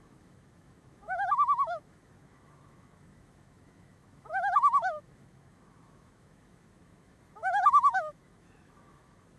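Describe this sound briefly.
Common loon calling: five short wavering calls.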